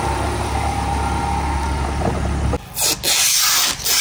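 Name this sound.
plastic film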